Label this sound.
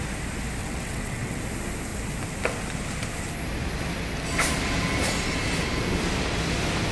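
laser cutter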